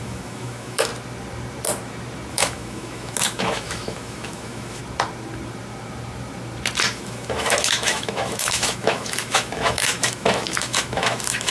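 Glossy purple slime, clear slime with eyeshadow mixed in, being squeezed and stretched by hand, giving sharp sticky pops and clicks as air pockets in it burst. A few spaced pops come first, then a dense run of crackling pops from about six and a half seconds in.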